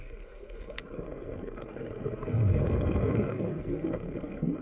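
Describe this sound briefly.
Scuba regulator breathing heard underwater.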